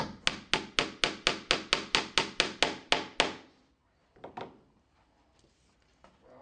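Small hammer tapping quickly and evenly on cork roadbed laid over half-inch plywood subroadbed: about fifteen strikes at roughly four a second, stopping after three and a half seconds. A brief softer rustle follows about a second later.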